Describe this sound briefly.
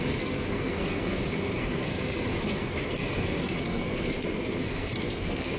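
Steady running noise heard from inside a road vehicle on the move: engine, tyres and wind together, a constant low rumble with no breaks.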